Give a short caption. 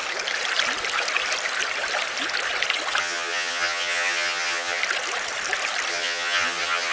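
Aquarium bubbling: a dense, steady stream of small air bubbles fizzing and popping at an even level throughout.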